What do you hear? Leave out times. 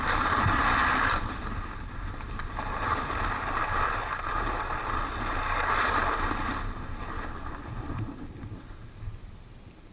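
Snowboard sliding and scraping over packed snow, heard through a helmet-mounted GoPro with a steady low rumble of wind on the microphone.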